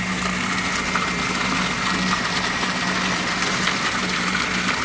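Sweet wort gushing and splashing into a mash tun for a second mash, with a brewhouse pump's steady hum under it.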